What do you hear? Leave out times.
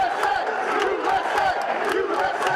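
Large crowd cheering and shouting, many voices at once, loud and sustained, with sharp claps scattered through.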